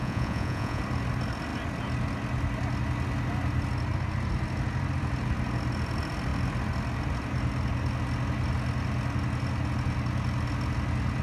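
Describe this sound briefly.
Engine idling steadily, with a faint steady high whine above it.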